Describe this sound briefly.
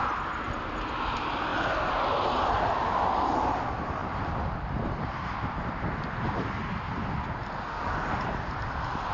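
Wind rumble on the microphone of a camera riding on a moving bicycle, with vehicle traffic noise swelling and fading as it passes.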